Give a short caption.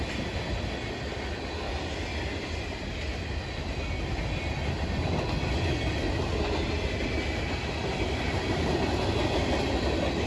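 Florida East Coast freight train's tank cars and covered hoppers rolling past a grade crossing, wheels clattering over the rails.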